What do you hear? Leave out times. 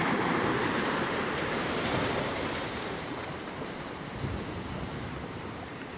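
Small sea waves washing in over shoreline rocks and draining back, the surf swelling and fading several times.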